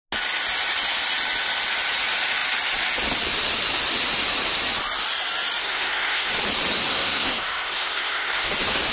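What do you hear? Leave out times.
Angle grinder with a thin cutting disc cutting through a square steel tube.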